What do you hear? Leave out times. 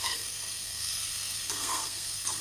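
Metal spatula scraping and stirring diced tindora (ivy gourd) in a metal kadai, with a series of irregular scrapes over a steady sizzle of the vegetables frying in oil.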